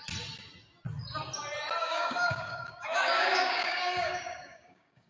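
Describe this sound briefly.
Indoor volleyball rally on a gym's hardwood court: several sharp smacks of the ball being hit and landing, with players' voices. Loud shouting and cheering follow as the rally ends and the point is won.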